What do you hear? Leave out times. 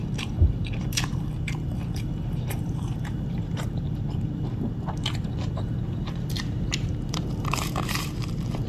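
Close-up eating: irregular crunchy bites and chewing of a toasted-bread tuna salad sandwich with lettuce, over a steady low hum.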